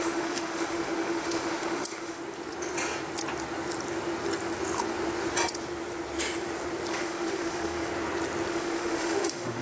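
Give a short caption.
Eating by hand from a steel plate: soft wet squishing of rice and curry being mixed and picked up with the fingers, chewing, and a few sharp clicks, over a steady hum.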